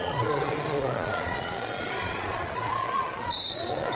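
Arena crowd voices calling and chattering, with a short, high referee's whistle blast near the end, the signal that restarts the wrestling bout.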